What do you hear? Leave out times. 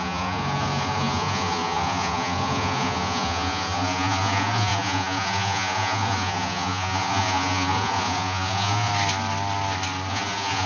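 Yasuka backpack brush cutter's small petrol engine running steadily while cutting grass and weeds, its pitch wavering up and down again and again as the cutting head sweeps through the growth.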